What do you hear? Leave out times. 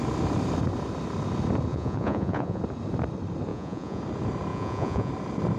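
Motorcycle riding along a winding road: steady engine and road noise with wind buffeting the microphone.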